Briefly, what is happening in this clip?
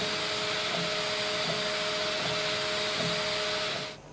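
3D printer running a print.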